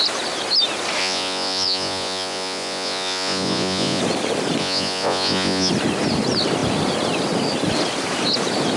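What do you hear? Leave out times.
Small birds chirping: many short, high calls, some sliding up or down in pitch, repeating throughout.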